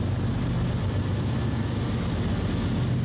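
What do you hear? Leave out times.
Diesel locomotive engine running loud and steady as a train goes by close at hand, a low hum throughout.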